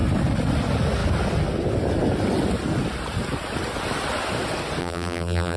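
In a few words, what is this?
ocean waves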